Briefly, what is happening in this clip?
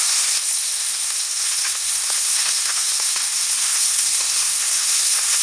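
Grass-fed Angus steak sizzling as it sears in a hot pan, a steady crackling hiss of fat and juices frying.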